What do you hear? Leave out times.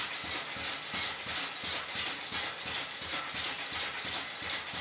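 Motor-driven chilli-grinding (chutney) machine running steadily, churning red chilli into paste in its bowl with a fast, even, rhythmic grinding noise.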